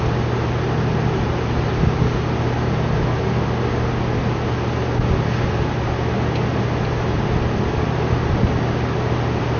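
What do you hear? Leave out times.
Steady low machine hum, like a fan running, with a few light clicks and taps as metal engine parts and timing chain are handled on the bench.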